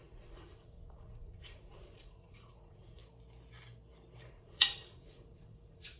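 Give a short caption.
Someone eating cereal from a bowl: a spoon clinking against the bowl and chewing.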